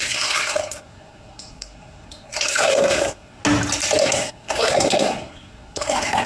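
Ladlefuls of tamarind and dried-plum sharbat poured into a plastic blender jar, splashing in five short pours.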